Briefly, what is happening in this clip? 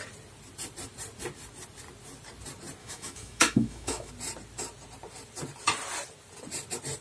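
Coloured pencil scratching faintly on sketchbook paper in many short, repeated shading strokes.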